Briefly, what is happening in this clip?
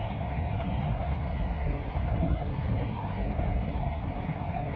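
An electric commuter train passing over a bridge, a steady running sound.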